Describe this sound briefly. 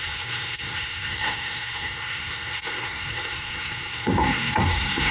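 Diced red onion and garlic sizzling in coconut oil in a non-stick frying pan, a steady high hiss.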